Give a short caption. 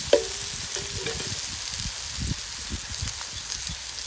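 Stirring in a cooking pot.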